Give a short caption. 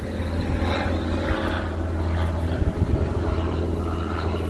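A steady low mechanical drone, like an engine or motor running, with fainter uneven noise above it.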